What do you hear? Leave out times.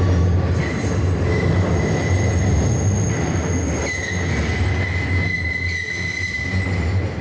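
New York City subway train of the IRT White Plains Road Line running along the elevated steel structure.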